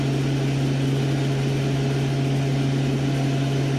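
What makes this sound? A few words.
machinery hum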